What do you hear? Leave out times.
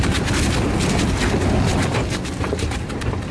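Thin ice floe scraping and crackling against a sailboat's hull: a dense run of sharp cracks and ticks over a low grinding rumble.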